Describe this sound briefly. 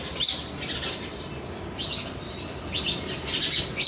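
A flock of house sparrows chirping.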